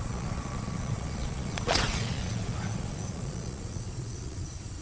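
A golf club striking a ball on a stinger shot: a single sharp crack about two seconds in, over a steady outdoor background hiss.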